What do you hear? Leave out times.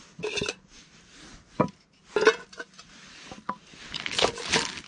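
A kitchen knife cutting vegetables, green bell pepper among them, on a wooden cutting board: irregular taps and short crunches as the blade goes through and strikes the board.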